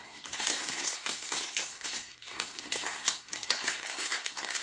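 A foil blind-bag wrapper being crinkled and pulled open by hand, making a run of irregular crackles and rustles.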